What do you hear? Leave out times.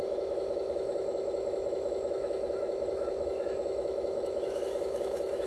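Radio-controlled scale construction models running: a steady, unchanging mechanical drone, with faint scraping and ticking as the excavator's bucket works the gravel.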